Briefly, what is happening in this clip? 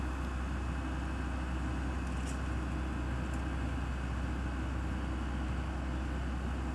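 Steady, unchanging drone of idling vehicle engines mixed with road traffic noise: a deep constant rumble with several held tones above it.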